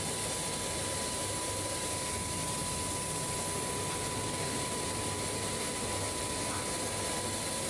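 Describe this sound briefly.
Leisuwash touchless automatic car wash machine running its wash cycle.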